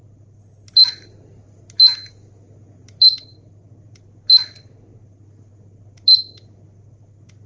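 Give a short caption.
Polimaster PM1703-GNA radiation detector beeping in search mode, short high beeps whose rate follows the detected count rate.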